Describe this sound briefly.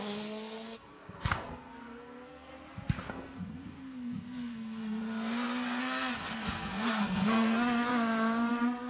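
Rally cars at full throttle on a tarmac stage, engines revving up and dropping through gear changes as they pass.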